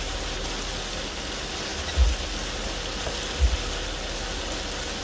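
Sliced sausage sizzling in a frying pan on an electric hot plate, a steady frying hiss. Three dull low bumps come about one and a half, three, and four and a half seconds in.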